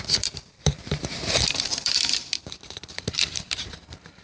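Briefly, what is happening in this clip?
Arrows being pulled out of a layered foam Block archery target: repeated short scraping, tearing rasps at irregular intervals as the shafts drag out through the foam.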